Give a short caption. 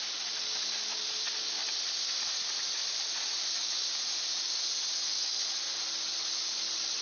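A steady, high-pitched chorus of summer insects, with a faint steady low hum beneath it.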